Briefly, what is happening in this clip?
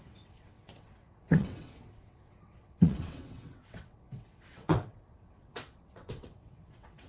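A series of irregular knocks and clunks from objects being handled and set down on a hard surface, about eight in all, with rustling between the first few.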